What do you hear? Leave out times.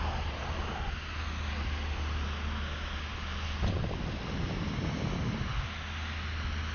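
Wind buffeting the microphone of a handheld camera on a parasail in flight: a steady low rumble and rush.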